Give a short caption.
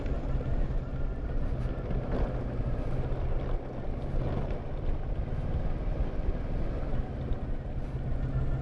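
Kawasaki Versys 650's parallel-twin engine running steadily, heard on board while riding along a dirt road.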